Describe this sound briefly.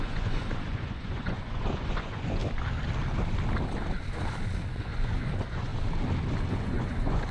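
Wind buffeting the microphone and knobby tyres rumbling over a dirt trail on a fast mountain-bike descent, with frequent knocks and rattles from the bike over bumps and roots.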